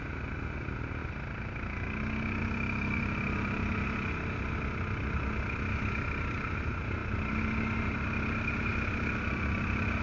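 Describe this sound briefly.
ATV engine running as the quad is ridden along a dirt trail, the revs rising and easing off in turn with the throttle.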